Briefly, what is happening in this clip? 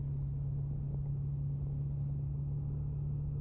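Motorcycle engine running at a steady cruising speed, heard from the bike itself.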